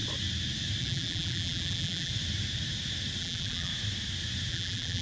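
Insects droning steadily outdoors: a high, even buzz that holds without a break, over a low rumble.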